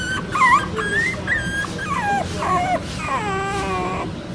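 Mixed-breed puppy whining: a string of short high-pitched whines that waver in pitch, then a longer whine about three seconds in that slides downward.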